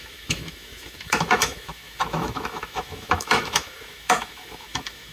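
Irregular light clicks and knocks from a Hermes 3000 typewriter carriage being wiggled by hand to seat it snugly on its anchor bracket.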